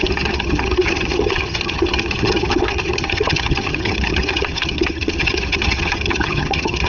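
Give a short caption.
Water sounds picked up by a camera held underwater in shallow sea: a steady hiss with small clicks and crackles and occasional low sloshing swells.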